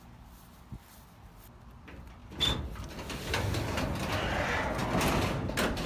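A shed door being opened by its handle: a sharp knock, then about three seconds of scraping as the door slides open.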